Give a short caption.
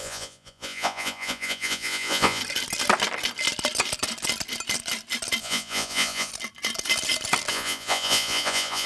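Ice pouring out of a vacuum flask into a glass beaker.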